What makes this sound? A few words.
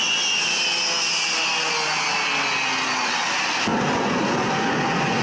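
jet engine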